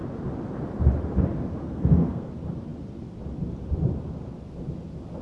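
Muffled underwater ambience: a low, churning water rumble with soft irregular thuds, easing off slightly toward the end.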